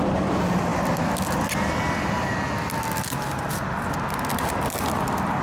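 Dog chewing and tearing a dry palm frond: sharp crackles and snaps of the brittle fibres, a handful scattered through, over a steady background noise.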